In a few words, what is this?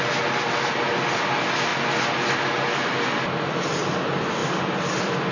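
paintbrush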